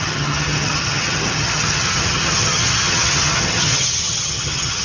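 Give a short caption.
Miniature live-steam locomotive hissing as steam escapes, a steady rushing hiss with a high whistling edge.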